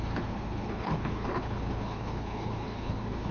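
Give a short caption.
Volkswagen Eos's electro-hydraulic folding hardtop closing.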